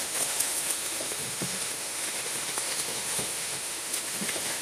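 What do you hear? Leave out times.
Steady rain falling on the leaves of a broadleaf forest canopy: an even hiss full of scattered drips and patters.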